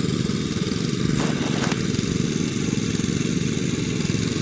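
A small engine running steadily, heard as an even low rumble, with a couple of faint ticks about one and a half seconds in.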